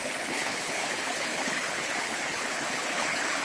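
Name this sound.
stream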